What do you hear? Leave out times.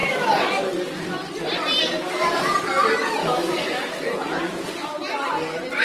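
Many children's voices shouting and chattering over one another in an indoor swimming pool hall.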